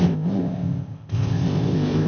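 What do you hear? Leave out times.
Demolition derby car engines revving hard and easing off again and again, the pitch climbing with each burst of throttle as the cars accelerate.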